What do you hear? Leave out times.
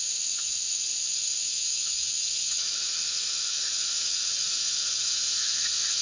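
A steady high-pitched insect chorus buzzing in summer woodland.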